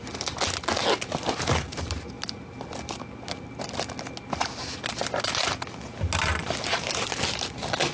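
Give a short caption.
Plastic and foam packaging crinkling and tearing in irregular bursts as it is cut open with small scissors and pulled off.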